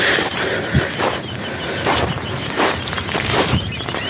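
Footsteps of a person walking over grassy, sandy ground, a soft step roughly every half second to second.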